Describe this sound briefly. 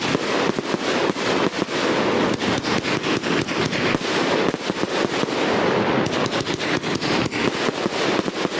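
Professional aerial fireworks display: shells bursting in quick succession, a rapid run of sharp bangs over a continuous crackle, with a few short lulls.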